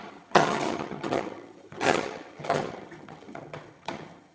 Recording of me walking down a very old wooden staircase and contiue walking through some other rooms with a stone floor and different room sices.